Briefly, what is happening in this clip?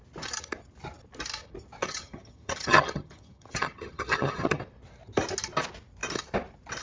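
A ratchet on a long pipe extension being worked back and forth to turn the center screw of a three-jaw gear puller.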